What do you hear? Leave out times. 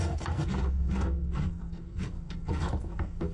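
Braided flexible gas hose being handled and pushed through a narrow cabinet shaft: repeated knocks, clatter and scraping against the wooden panels.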